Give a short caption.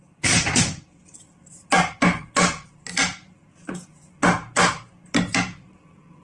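About a dozen short scraping strokes on wood, coming in irregular groups with pauses between them.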